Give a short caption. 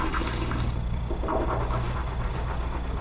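A person sipping and tasting white wine.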